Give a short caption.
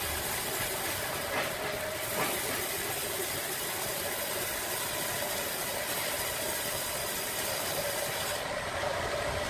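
Large horizontal band sawmill running and cutting lengthwise through a big log. The blade and its electric drive make a steady, hissing mechanical whir.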